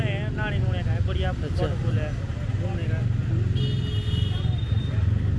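Motorcycle engine idling steadily, with a brief high-pitched steady tone about two-thirds of the way through.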